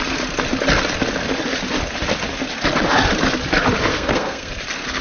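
Mountain bike rolling fast over rough, rocky trail: tyres rumbling on dirt and rock with a continuous rattle of small clicks and knocks from the bike, and one sharp, louder knock about four seconds in.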